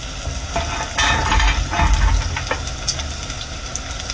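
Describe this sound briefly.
Breaded cheese pork cutlets deep-frying in oil in a stainless steel pot, the oil crackling and sizzling, with a few sharp clicks of metal tongs as the cutlets are turned and lifted out.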